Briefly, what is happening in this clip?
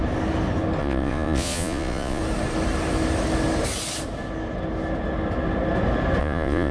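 EWS Class 66 diesel-electric freight locomotive, its two-stroke V12 engine running with a steady hum as it hauls a container train past.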